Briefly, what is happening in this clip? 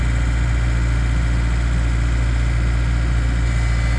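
Takeuchi TB175 compact excavator's diesel engine running steadily at working revs while it powers a hydraulic auger drilling into soil, a loud low hum.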